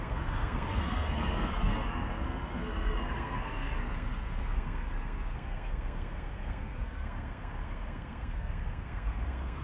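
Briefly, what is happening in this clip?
City street traffic on rain-wet roads: a steady hiss of tyres and engines.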